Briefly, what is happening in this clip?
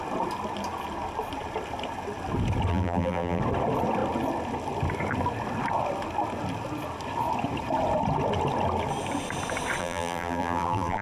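Muffled underwater noise through a camera's housing: water sloshing and gurgling, with a few short hissing spells of bubbles.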